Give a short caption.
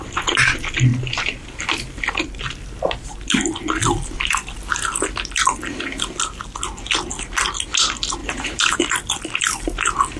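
A person chewing and biting into chicken and spiced rice, with many irregular sharp wet mouth clicks.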